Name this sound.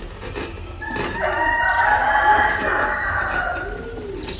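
rooster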